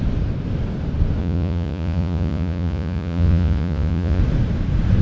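Ocean surf washing in, with wind buffeting the microphone. The rushing of water grows louder near the end.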